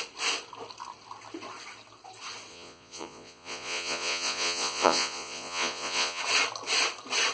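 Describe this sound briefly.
Freshly filtered coffee poured from a white jug into cups.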